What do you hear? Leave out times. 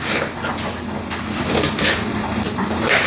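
Kitchen knife cutting cucumber on a cutting board.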